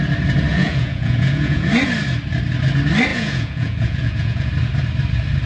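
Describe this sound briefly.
1970 Chevrolet El Camino's 565-cubic-inch big-block V8 with a full roller valvetrain, just started and idling steadily through its exhaust.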